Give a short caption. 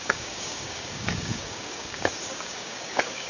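Footsteps climbing stone steps.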